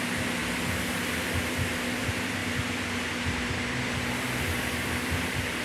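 Air-resistance rowing machine's fan flywheel whirring steadily as it is rowed, with a steady hum underneath.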